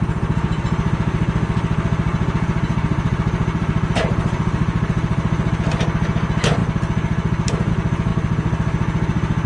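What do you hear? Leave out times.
Woodland Mills HM130 sawmill's 14 hp Kohler recoil-start engine running steadily under throttle.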